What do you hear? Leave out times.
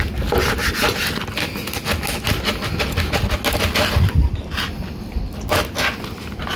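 Large knife slicing through a grilled porterhouse steak on a wooden cutting board: the seared crust crunching under repeated sawing strokes.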